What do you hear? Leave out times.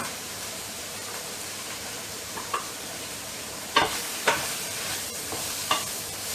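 Chopped chicken and leek sizzling in a frying pan.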